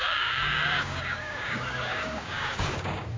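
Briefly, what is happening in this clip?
A horse's laugh-like call.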